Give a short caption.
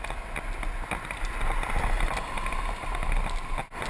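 Steady rushing and rattling noise of a mountain bike being ridden along an asphalt road, picked up by a bike-mounted GoPro: tyre and wind noise.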